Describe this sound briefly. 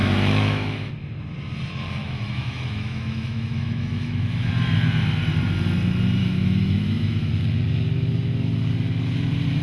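Aprilia Tuono 1000 R Factory's V-twin engine running hard at speed, its pitch rising and falling repeatedly as it revs through the gears.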